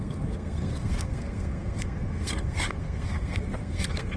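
Plastic fork scraping and clicking against a black plastic takeout tray while gathering spaghetti, a series of light, irregular clicks.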